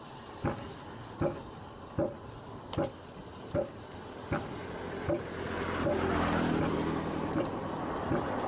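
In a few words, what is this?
rice pounder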